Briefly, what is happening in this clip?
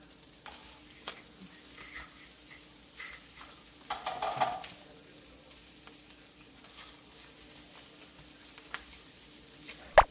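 Food sizzling as it fries in bacon oil in a pan, with a utensil stirring and scraping against the pan.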